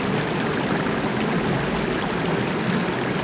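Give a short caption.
Steady rushing, water-like noise of small waves washing among the rocks of a lakeshore.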